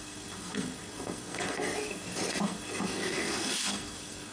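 Stiff illustration card being slid out of a wooden kamishibai stage: a few light knocks and rustles, with the loudest, a short paper swish, near the end.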